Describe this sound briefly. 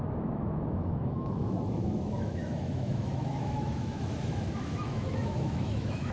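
Water sloshing and gurgling around an action camera at the waterline, mostly muffled as the camera sits under the surface.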